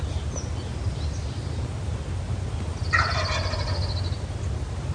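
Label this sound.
wild turkey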